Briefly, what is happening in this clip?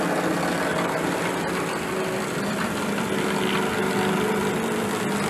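Sound-fitted model diesel locomotive running with its engine sound, growing louder as the train draws near, over the rumble of model wagon wheels on the track.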